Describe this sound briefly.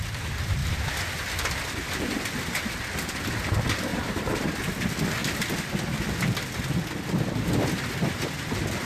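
Hailstorm: hailstones and heavy rain pelting down, a dense hiss scattered with sharp ticks of stones striking.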